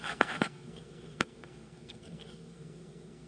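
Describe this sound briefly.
Handheld camera handling noise.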